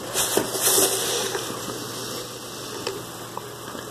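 Small workbench handling noises: a sharp click at the start, then about a second of rustling as a hand moves over paper plans, and a few faint ticks later as tweezers work on a small wooden ship model. A faint steady hum runs underneath.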